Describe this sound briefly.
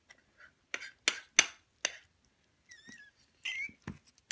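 A spoon clinking against dishes while wet cat food is served.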